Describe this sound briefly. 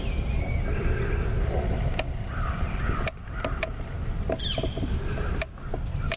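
Woodland ambience.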